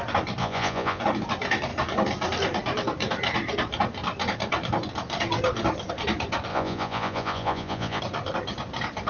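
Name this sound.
rattle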